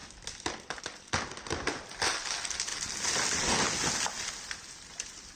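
A large poplar falling after being cut. First comes a run of sharp cracks and snaps as the wood gives way. Then comes a long crash of breaking branches as the crown hits the ground, loudest about three and a half seconds in.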